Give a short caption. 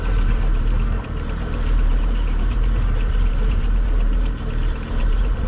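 A boat's outboard motor running steadily, with a constant low drone underneath.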